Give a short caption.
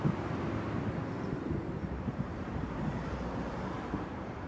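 Wind buffeting the phone's microphone in uneven low gusts over a steady wash of outdoor background noise.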